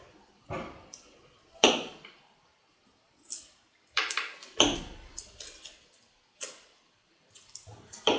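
Glue stick and paper strips being handled on a tabletop during paper crafting: short, irregular clicks, taps and brief paper rustles, about eight or nine of them. The loudest come about one and a half seconds in and near the end.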